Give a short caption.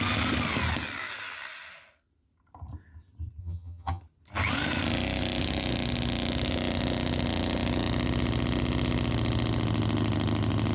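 Microcosm R28 model 45-degree V-twin petrol engine (4.3 cc) being spun by an electric drill starter.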